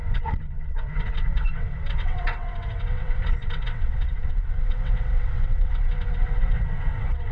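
Caterpillar 226 skid steer loader's diesel engine running under load as the bucket pushes dirt, with a steady whine over the low rumble and frequent rattling knocks from the machine.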